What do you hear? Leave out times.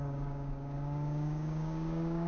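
A 2007 Nissan 350Z's V6 engine, heard through an eBay catback exhaust with the muffler deleted, pulling under acceleration.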